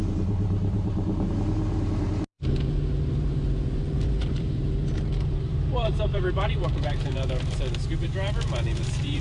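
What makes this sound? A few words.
car engine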